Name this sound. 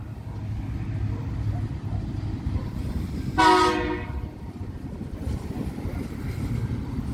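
freight train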